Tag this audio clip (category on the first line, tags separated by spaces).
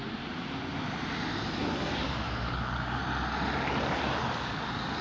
Soundscapes > Urban
car engine vehicle